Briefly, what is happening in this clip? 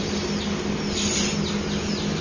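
Young chicks peeping.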